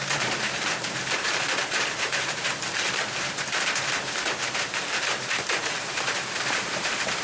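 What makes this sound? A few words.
rain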